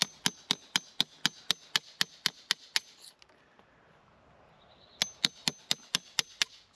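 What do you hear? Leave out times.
Claw hammer driving a wood chisel to pare a notch flush in a hardwood fence post.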